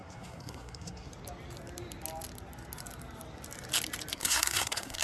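Foil trading-card pack being torn open and crinkled: a few sharp rips of the wrapper in the last two seconds, over low steady background noise.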